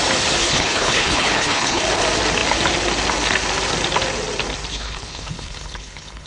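Steaks frying in hot fat in a pan: a dense sizzling hiss dotted with crackles and pops, fading away over the last couple of seconds.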